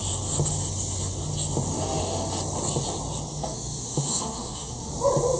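Steady high-pitched chirring of insects, with faint clicks and soft handling sounds as a paper cartridge oil filter is turned over in the hands.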